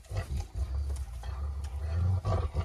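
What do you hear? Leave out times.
Three-week-old Great Pyrenees puppies growling at each other as they play-fight, in low rumbling spells.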